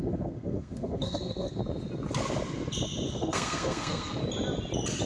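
Badminton rackets striking a shuttlecock in a rally: about four sharp hits roughly a second apart, each ringing briefly. A steady low rumble runs underneath.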